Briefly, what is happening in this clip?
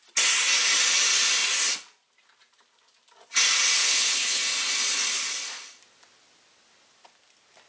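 Hand scraper and knife picking and scraping hard old glazing putty out of wooden window muntins, with many scratches and clicks.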